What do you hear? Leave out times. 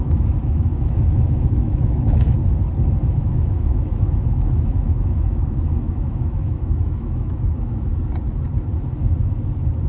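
A car driving at road speed, heard from inside the cabin: a steady low rumble of tyre and engine noise.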